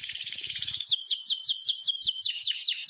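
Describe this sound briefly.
Loud, dense songbird chorus: overlapping warbles, trills and chirps.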